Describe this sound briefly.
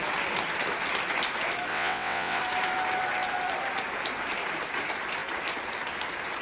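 Audience applause.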